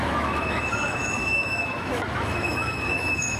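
Street crowd of marchers walking and chatting, with a steady high-pitched squealing tone coming in just under half a second in and holding, briefly dipping about halfway.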